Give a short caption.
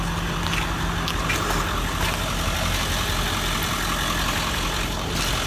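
An engine idling steadily with a low hum, and a few faint clicks over it.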